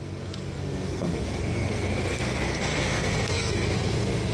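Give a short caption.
Road traffic passing close by: a low engine hum from a vehicle that grows steadily louder. A few light clicks of a metal spoon and fork on a plate sound over it.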